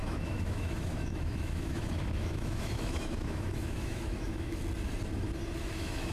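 Union Pacific double-stack container train's well cars rolling past close by: a steady, loud rumble of steel wheels on rail, with a faint high wheel squeal at times.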